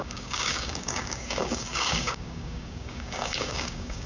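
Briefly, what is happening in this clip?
Close-miked eating sounds: a run of crunchy bites and chewing of crisp fried chicken and a sandwich, in short irregular spurts.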